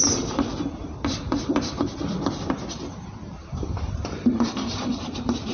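Chalk scratching and tapping on a chalkboard as words are written by hand, a run of short separate strokes.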